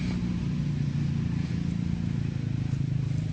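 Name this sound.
engine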